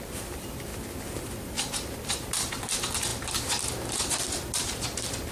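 Light, irregular clicking and scratching from a green-cheeked conure stirring inside its fleece cage hut, starting about one and a half seconds in and going on as a scatter of small ticks several times a second.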